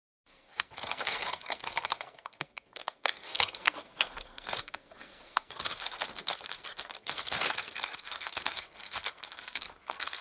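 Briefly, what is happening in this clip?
Baking parchment being crinkled, torn and peeled away from a baked loaf cake.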